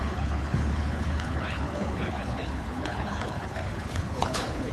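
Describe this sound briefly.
Low rumble of wind on the microphone, with indistinct distant voices from across the football pitch and a few short sharp knocks.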